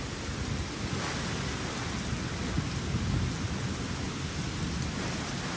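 Heavy rain pouring down in a windstorm: a steady hiss of rain over a low, gusting rumble.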